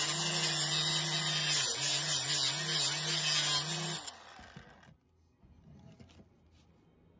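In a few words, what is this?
circular saw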